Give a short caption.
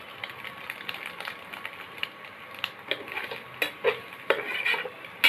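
A spatula stirring and tossing egg and chicken pieces in a hot pan, with frequent scrapes and clacks against the pan over a steady sizzle.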